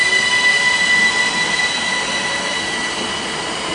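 ÖBB Cityjet electric train pulling away, its traction motors whining slowly up in pitch under a steady high whistle and a rolling rumble.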